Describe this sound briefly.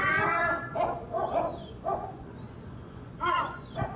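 An animal calling.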